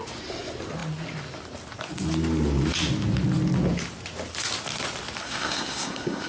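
Newspaper crinkling and rustling under a puppy's paws as it scrabbles over the sheets, with scattered crackles and a sharp click about three seconds in. A low murmur runs for about two seconds in the middle.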